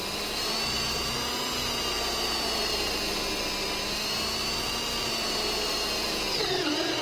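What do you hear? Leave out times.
DeWalt DCD771 cordless drill running under load as it bores a hole through a copper pipe jig held in a vise.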